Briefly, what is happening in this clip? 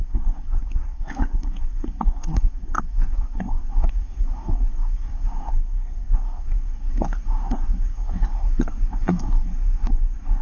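Lake water sloshing and gurgling against an action camera strapped to a swimming dog's back, riding at the waterline.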